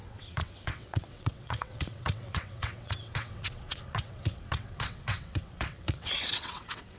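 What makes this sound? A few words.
food preparation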